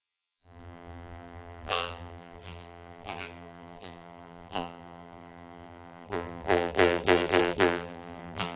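Brass pieces knocking and clinking against the steel vise and table as the milled-out brass sheet is lifted off and the cut coins are pried loose with a hand tool: scattered single knocks, then two runs of rapid knocks in the second half. A low steady hum begins about a second in.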